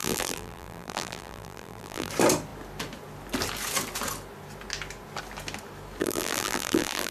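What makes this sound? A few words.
plastic bag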